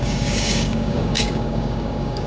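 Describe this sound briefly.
A few sharp clicks and a short scrape over a steady hum, from a utility knife trimming bougainvillea stem cuttings.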